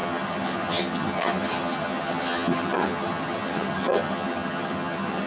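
Light metallic clicks as a steel square and a utility knife knock against each other and the board while knife lines are scored around its edge, five separate clicks, some with a short ring.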